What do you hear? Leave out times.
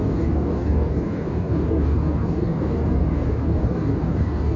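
Steady cabin noise of an Airbus A320-232 in flight: a rushing drone of airflow and engines with a deep, even hum underneath.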